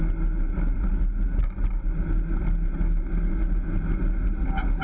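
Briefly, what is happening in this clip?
Steady rumble and rolling noise of a wheeled dog-mushing rig running on a paved road.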